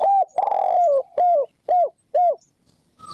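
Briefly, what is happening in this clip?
Zebra doves and spotted doves cooing.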